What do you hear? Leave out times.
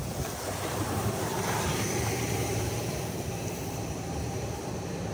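Traffic on a rain-soaked street.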